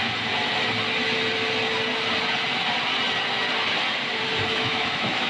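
Vertical band sawmill running steadily, its blade cutting lengthwise through a timber slab as it is pushed through: a loud, even hiss with a faint hum under it.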